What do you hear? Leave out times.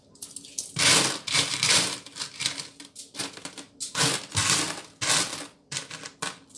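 A heap of small copper-coloured euro cent coins clinking and rattling against each other and a plastic bowl as hands rake through and pick them out, in quick irregular clusters of clicks.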